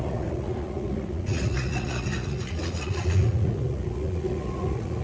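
Passenger lift car travelling down its shaft, a steady low rumble from inside the cabin, with a stretch of higher hiss about one and a half seconds in.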